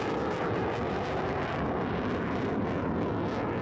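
Fighter jet flying past overhead: a loud, steady rush of jet engine noise spread across the whole range from deep rumble to hiss, which cuts off abruptly at the end.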